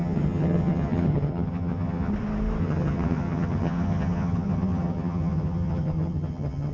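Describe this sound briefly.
Motorcycle engine heard from on the bike, its revs rising and falling repeatedly through gear changes, with steady wind noise over it.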